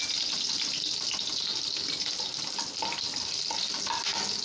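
Green chillies and mustard and cumin seeds sizzling in hot oil in a non-stick kadai as they are stirred with a wooden spatula, with scattered short clicks over the steady hiss.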